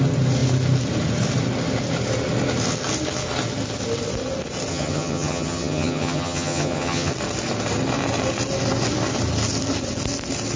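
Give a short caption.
Stick-welding arc from a Protech MK220 welder burning three 2.5 mm electrodes bundled in one holder, a load equal to a single 4.3 mm rod: a steady crackling sizzle that runs on without breaking. The rods burn evenly and smoothly.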